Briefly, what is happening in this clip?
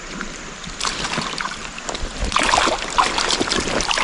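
Shallow stream water splashing and dripping as a caught trout is handled and released by hand.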